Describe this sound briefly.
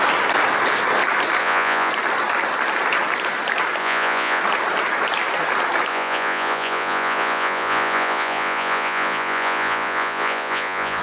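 An audience applauding steadily after a lecture, a dense sustained clapping that eases only slightly in loudness.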